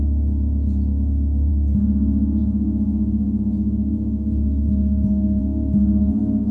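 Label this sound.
gong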